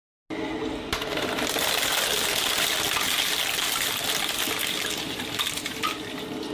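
Twin-shaft shredder running, its steel cutters crunching and snapping a bundle of plastic drinking straws: a hum with a sharp snap about a second in, then dense crackling for about five seconds, with a few louder snaps before it tapers off near the end.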